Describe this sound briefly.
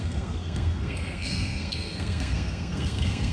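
Basketball bouncing on a hardwood gym floor amid running feet, with players calling out indistinctly, all echoing in a large sports hall.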